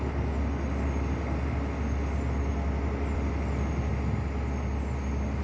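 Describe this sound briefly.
Truck crane's diesel engine running steadily at constant speed, a loud low drone, while it holds an excavator suspended on its hook.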